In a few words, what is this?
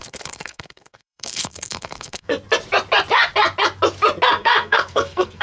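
animal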